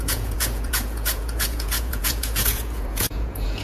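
Raw green banana being sliced by hand on a metal food-processor slicing disc: quick rasping strokes, about three a second, as the blade cuts off thin wafers. The strokes stop about three seconds in.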